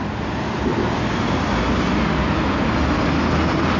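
Street traffic: a motor vehicle's engine and tyre noise, growing steadily louder as it draws nearer.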